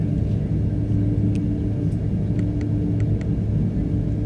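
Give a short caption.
Jet airliner heard from inside the cabin while slowly moving on the ground before takeoff: a steady low rumble of the engines with a faint steady hum and scattered light clicks.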